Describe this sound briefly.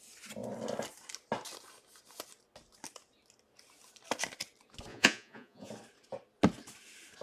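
Trading cards being handled.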